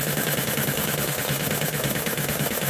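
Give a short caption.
Model Lanz Bulldog flame-eater (flame-licker) engine running steadily with a fast, even beat, belt-driving a model oil field pump.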